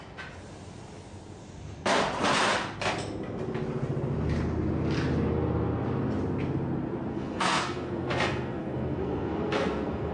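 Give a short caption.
Workshop sounds.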